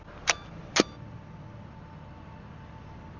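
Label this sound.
click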